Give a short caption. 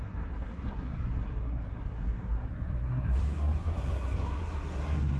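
City street traffic: a steady low rumble.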